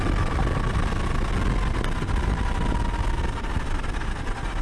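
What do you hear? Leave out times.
Sport motorcycle engine running at high revs in top gear, its note climbing slowly as speed builds, with heavy wind rush.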